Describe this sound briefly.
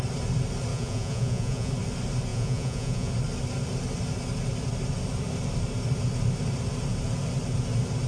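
Steady low rumble of a port crane's machinery running.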